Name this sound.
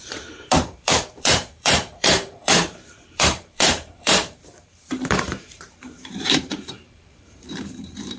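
hammer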